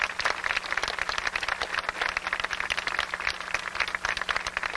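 Crowd applauding: many hands clapping densely and steadily.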